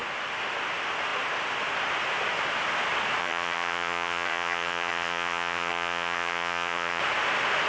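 Steady background hiss, an even noise with no other events in it.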